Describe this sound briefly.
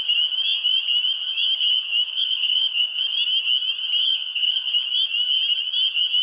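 A dense, steady chorus of many frogs calling together, a high-pitched peeping that goes on without a break.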